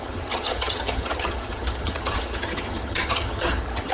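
Computer keyboard typing: irregular keystroke clicks, bunched in a run around the first second and another near the end, over a steady low hum.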